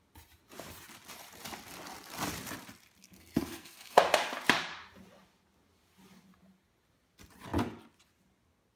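Clear plastic packaging wrap crinkling and rustling as it is handled in a cardboard box, with the loudest crackles about three to four seconds in. A short rustle follows near the end as a hand reaches in among the box contents.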